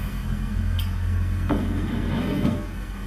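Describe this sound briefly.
Small handling clicks and a short rustle as the valve of a liquid-fuel camping stove is turned closed by hand, over a steady low hum.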